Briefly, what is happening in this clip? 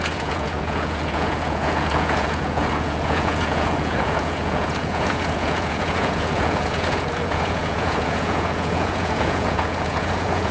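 Rotary snow plow train cutting through deep drifts: a steady low engine drone under the continuous rushing hiss of snow being chewed up and blown aside.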